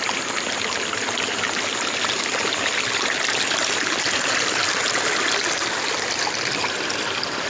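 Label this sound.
stream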